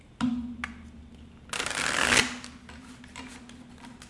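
Tarot cards being handled: two light taps, then a short, dense shuffle of the deck about two seconds in.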